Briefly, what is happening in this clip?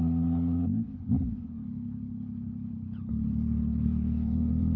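Yamaha MT-09's three-cylinder engine, run with its silencer removed, heard from on board while riding. It holds a steady note.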